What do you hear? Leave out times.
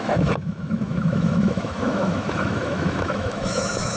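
A scuba diver breathing underwater through a regulator.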